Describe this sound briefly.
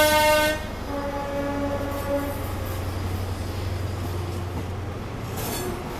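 A CrossCountry InterCity 125 (HST) departs. The Class 43 power car's MTU diesel engine hums low and grows louder as it pulls away.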